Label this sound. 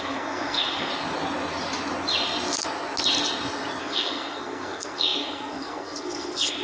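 bird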